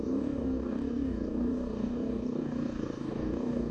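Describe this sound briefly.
2017 Beta 500 RR-S dirt bike's single-cylinder four-stroke engine pulling under load up a steep dirt hill, its pitch rising and falling with the throttle.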